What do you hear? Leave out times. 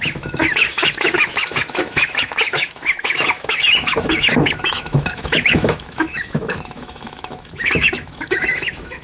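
Silver Appleyard, Welsh Harlequin and Rouen ducklings giving high-pitched peeping calls while they feed on mashed peas, with a dense run of clicks and rustling from their bills dabbling in the glass dish and the wood shavings.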